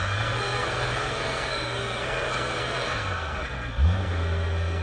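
Engine of a Toyota 60 Series Landcruiser winch truck running under load at steady high revs as it climbs. The note eases off about three seconds in and comes back on loudly and suddenly about four seconds in, then holds steady.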